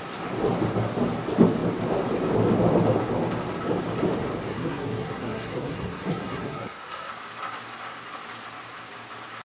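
Thunder rumbling from a nearby lightning strike, with a sharp crack about one and a half seconds in, loudest over the next second or so, then fading away; the sound cuts off suddenly near the end.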